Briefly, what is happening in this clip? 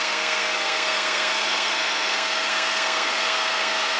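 Ford 3910 tractor engine cold-started after sitting unused for a month.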